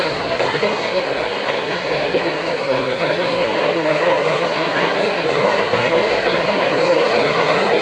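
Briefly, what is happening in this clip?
C58 steam locomotive hauling the SL Ginga train.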